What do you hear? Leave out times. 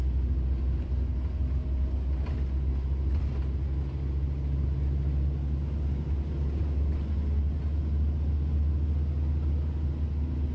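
Scania N230UD double-decker bus heard from inside the passenger cabin while driving: its five-cylinder 9.3-litre diesel engine and ZF automatic gearbox make a loud, steady hum.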